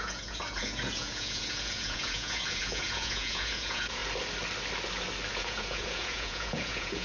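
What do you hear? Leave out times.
Chicken pieces frying in hot oil in a pot.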